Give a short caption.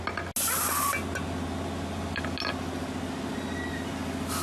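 Metal clinks and taps of engine parts and hand tools being handled while a small four-stroke generator engine is reassembled, over a steady low hum.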